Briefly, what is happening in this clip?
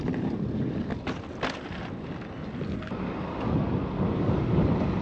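Wind rushing over the microphone while riding a bicycle.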